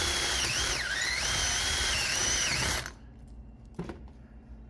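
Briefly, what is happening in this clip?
Power drill boring a large hole through the flattened end of a copper pipe held in a vise.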